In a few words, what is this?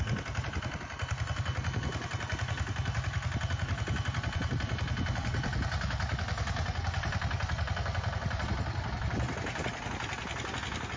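tractor engine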